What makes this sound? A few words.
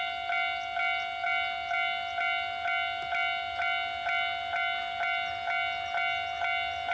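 crossing alarm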